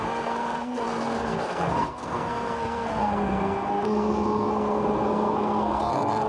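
SilverCrest hand-held immersion blender running continuously, blending oat pancake batter in a plastic jug. Its motor whine wavers slightly in pitch as the blade works through the mixture.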